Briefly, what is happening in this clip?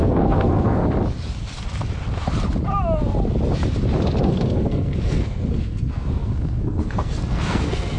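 A person crawling over loose rock in a narrow cave passage: clothing rubbing against the camera and knees and gloved hands scraping and knocking on stones.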